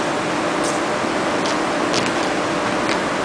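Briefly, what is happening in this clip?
Ferrets scuffling at play on a fabric armchair: small scattered clicks and ticks over a faint steady hiss.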